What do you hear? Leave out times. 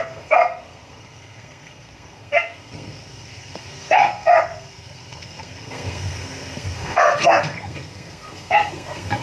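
Young husky puppies giving short, high squeaks and yips, often in quick pairs.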